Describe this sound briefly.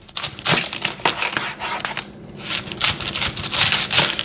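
Chef's knife slicing through a head of green cabbage on a plastic cutting board: an irregular string of crisp, crunching cuts.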